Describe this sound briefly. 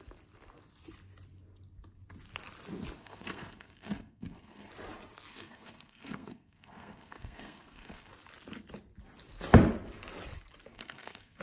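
Glossy slime mixed with foam and clay being squeezed and kneaded by hand, making dense, irregular sticky crackles and pops.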